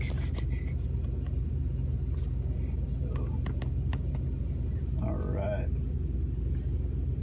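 Steady low rumble of the 1992 Cadillac Brougham's engine idling, heard inside the car's cabin. A few light clicks sound over it, and a brief mumble of voice comes about two-thirds of the way in.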